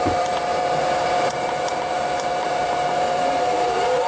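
Electric motor on a variable frequency drive turning a Sanden automotive A/C compressor by belt, running steadily with a high whine over a hiss. Near the end a tone dips in pitch and climbs back as the drive's speed setting is changed.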